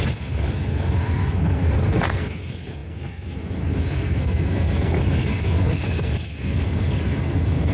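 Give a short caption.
Canadian Pacific manifest freight train's hopper and tank cars rolling past: a steady rumble of steel wheels on rail, with short high-pitched wheel squeals now and then.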